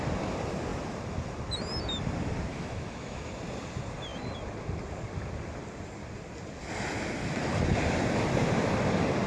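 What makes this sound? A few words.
surf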